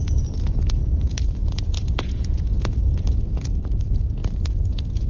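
Wood fire burning in a fireplace: irregular sharp crackles and pops from the burning logs over a low steady rumble, with one louder pop about two seconds in.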